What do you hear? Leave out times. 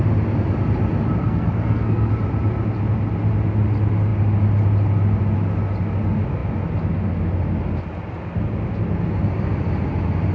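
Truck engine running steadily, heard from inside the cab while driving, as a low hum over road noise.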